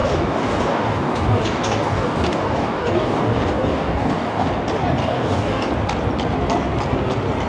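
Steady outdoor crowd ambience of indistinct distant voices, with scattered light clicks and knocks.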